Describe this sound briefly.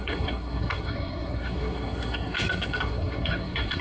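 Light, irregular metal clicks and clinks as a lawnmower muffler and its exhaust bolts are handled and fitted against a Tecumseh engine by hand.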